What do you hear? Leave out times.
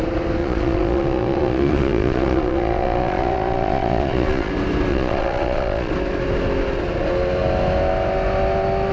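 Motorcycle engine running at road speed under a steady rush of wind noise. The engine note holds mostly steady and dips and rises again several times as the throttle is rolled off and back on.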